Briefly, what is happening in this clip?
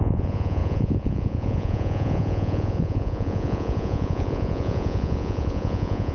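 Honda Super Cub 110's small single-cylinder four-stroke engine running at low speed as the scooter slows.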